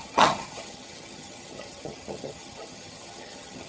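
Whiteboard eraser and marker handled against a whiteboard: two short, sharp knocks or scrapes near the start, then a few faint light taps as the marker writes.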